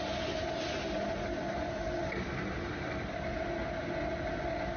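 A bandsaw-blade flash butt welding machine hums steadily under electrical load while current heats the blade joint during pyrometer-controlled annealing. A single sharp click comes a little over two seconds in.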